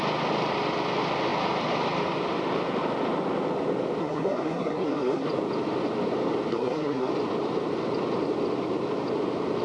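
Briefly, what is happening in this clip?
An ATV running steadily while riding along a dirt road, its engine and road rumble an even, unbroken noise.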